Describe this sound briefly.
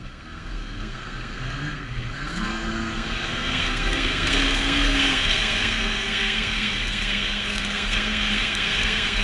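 Snowmobile engine running at speed, heard from the rider's seat.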